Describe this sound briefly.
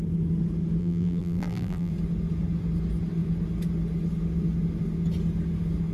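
Cabin noise of a Boeing 737-800 taxiing after landing: its CFM56-7B engines at idle make a steady drone with a constant low hum over a deep rumble.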